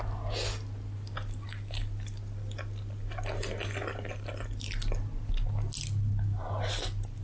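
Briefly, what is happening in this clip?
Close-miked chewing and biting of a toasted tortilla burrito: irregular wet mouth clicks and soft crunches of the tortilla as it is bitten and chewed.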